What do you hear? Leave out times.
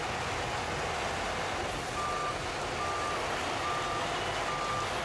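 Heavy diesel construction machinery running steadily under load.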